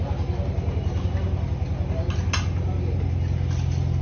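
A steady low hum, with one short, light click a little past the middle.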